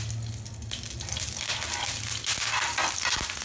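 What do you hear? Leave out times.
Ghee melting in a hot non-stick pan, sizzling and crackling.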